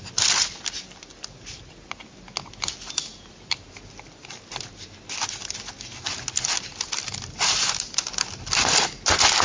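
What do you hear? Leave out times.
Irregular rustling, scraping and clicking of hard plastic and metal parts being handled: a rotary telephone's plastic handset and its metal mouthpiece and earpiece capsules being fitted together by hand. The sounds come in short clusters with quieter gaps between.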